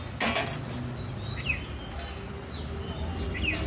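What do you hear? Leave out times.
Small birds chirping throughout, in many short quick calls.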